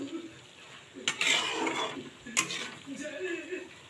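A metal spatula scraping and clanking against a metal kadhai while stirring a dry potato, pea and cauliflower curry. There is a sharp clank about a second in, then a scrape, and another clank past the middle.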